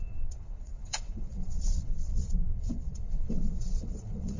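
Low steady rumble of engine and road noise inside a car's cabin, with a few faint scattered clicks, the clearest about a second in. The ringing tail of a chime fades out in the first half second.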